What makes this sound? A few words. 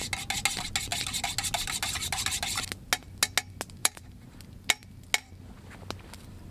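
spoon stirring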